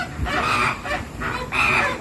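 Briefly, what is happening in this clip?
A flock of American flamingos honking, many short calls overlapping.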